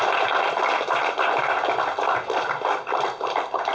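Audience applauding, a dense patter of clapping that eases off near the end.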